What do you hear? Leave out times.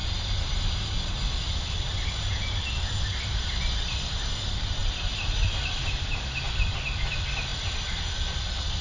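Steady outdoor background noise: a low, uneven rumble and an even hiss.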